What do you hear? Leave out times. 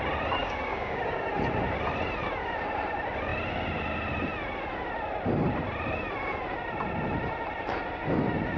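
Adventure motorcycle engine revving up and down over and over as the bike is ridden through ruts, with wind noise on the microphone and occasional thumps.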